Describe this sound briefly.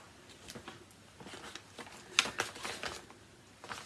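Rustling and crinkling of bags and packaging being handled and rummaged through.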